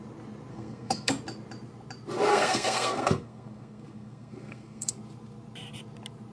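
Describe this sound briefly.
Hands handling a small sheet-metal miniature griddle: scattered light taps and clicks on the metal.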